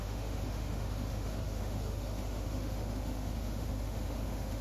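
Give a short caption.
Punni combine harvester's diesel engine running steadily under load while the machine cuts standing wheat.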